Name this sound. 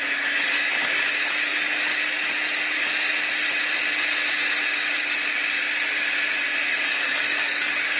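hand mixer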